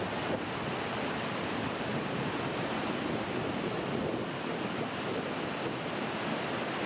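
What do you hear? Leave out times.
A river in heavy flood rushing through big whitewater rapids, a loud, steady, unbroken wash of water noise.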